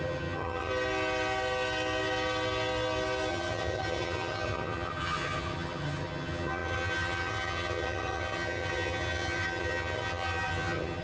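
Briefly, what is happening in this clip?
Freight locomotive's multi-chime air horn sounding a series of long blasts with short gaps between them, over the low rumble of the train.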